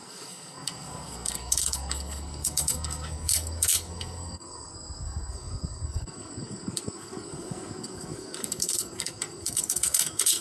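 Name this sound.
wire crimper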